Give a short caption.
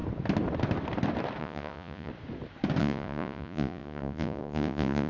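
Aerial firework shells bursting in close succession: a continuous run of sharp bangs and crackles over a rumbling base.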